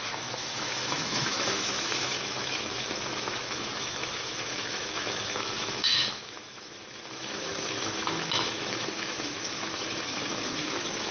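Sausage and frankfurter slices with peppers sizzling as they fry in an enamel pot, a steady hiss. A sharp knock about six seconds in, with a few lighter clicks about two seconds later.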